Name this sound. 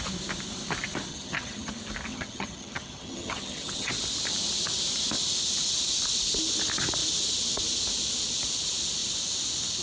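footsteps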